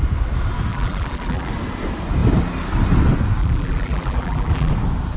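City street ambience: a low, uneven rumble of traffic mixed with wind buffeting the microphone.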